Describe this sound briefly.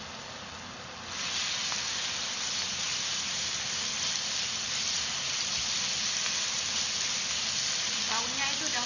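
Ground rawon spice paste frying in hot oil in a wok, sizzling.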